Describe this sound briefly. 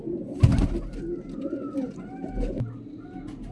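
Domestic pigeons cooing continuously.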